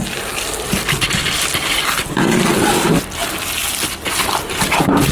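A gloved hand kneading and squeezing a wet mix of minced meat, rice, chopped herbs and tomato in a stainless steel bowl: irregular squishing with the crinkle of the disposable glove.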